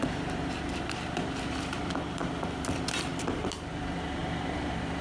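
A plastic spoon stirring powdered hair dye mixed with water in a plastic pot, tapping and scraping against the sides in quick, irregular clicks that stop a little before four seconds in. A steady low hum runs underneath.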